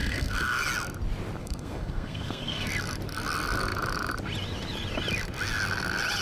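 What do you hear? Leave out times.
Savage Gear SG8 4000 spinning reel being cranked, its gears whirring in several spells with short pauses between them as a hooked fish is reeled in.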